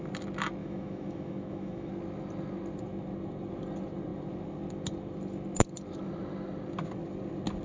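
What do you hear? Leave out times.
Small plastic LEGO bricks being handled and pressed together: scattered sharp clicks and clacks at irregular moments, over a steady low hum.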